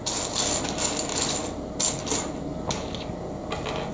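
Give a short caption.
Small plastic Lego bricks being handled, pressed together and set down on a wooden tabletop: irregular clicks and light clattering.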